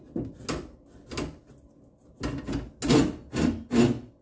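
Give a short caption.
Electric drill boring a hole through a wooden 4x4.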